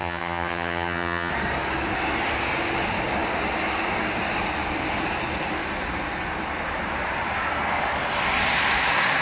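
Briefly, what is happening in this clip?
Highway traffic noise.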